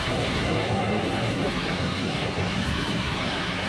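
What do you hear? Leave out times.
Airbus A350's Rolls-Royce Trent XWB jet engines running steadily at taxi power as the airliner rolls slowly across the apron.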